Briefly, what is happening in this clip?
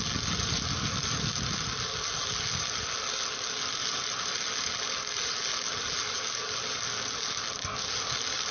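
Electric arc welding: a steady crackling sizzle of the arc on steel.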